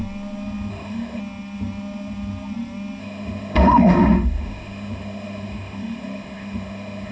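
Steady electric hum from the small motors aboard a radio-controlled rescue boat. There are two brief whirring bursts, one right at the start and one about three and a half seconds in, and in the second the pitch swoops up and down.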